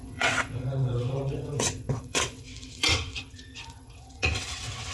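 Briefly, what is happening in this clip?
Perforated steel skimmer scraping and knocking against metal cooking pots while scooping boiled rice: about six sharp clinks, two of them much louder than the rest, with softer scraping between.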